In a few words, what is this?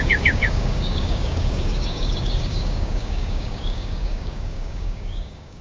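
bird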